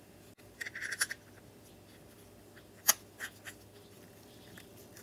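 Light clicks and scrapes of a rebuilt fuel pump and its gasket being wiggled into line on a Mercury 135 BlackMax outboard. There is a brief scratchy squeak just over half a second in and one sharper click about three seconds in, over a faint steady hum.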